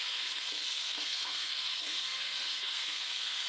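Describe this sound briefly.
Sliced tomatoes sizzling in hot refined oil in a steel pot.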